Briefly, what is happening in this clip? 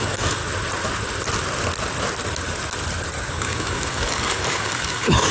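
Sparse, irregular small crackles and rustles from dry tinder being handled and scraped for a fire.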